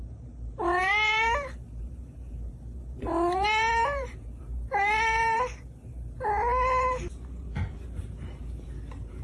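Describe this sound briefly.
Domestic cat meowing.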